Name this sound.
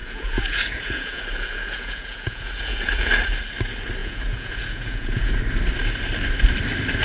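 snowboard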